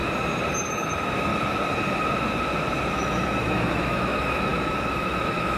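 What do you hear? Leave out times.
High-speed bar-to-bar peeling machine running with steel bars feeding through it: a steady high-pitched whine over a constant mechanical clatter.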